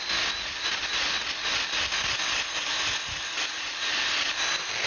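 Cordless drill boring a hole through a thick live mesquite branch, running steadily under heavy load in the very hard wood.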